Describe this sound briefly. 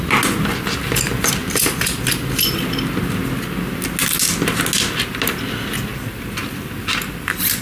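Scattered light clicks, taps and rattles of small metal and plastic parts of a micro RC car chassis handled by hand: connectors plugged in and screws worked with a hex driver.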